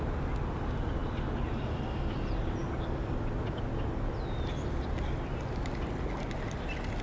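Steady rush of flowing river water, heavy in the low end, with a few faint, short high bird chirps.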